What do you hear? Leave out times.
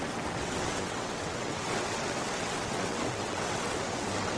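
Surf breaking and washing over rocks along the shore, a loud, steady rush of water.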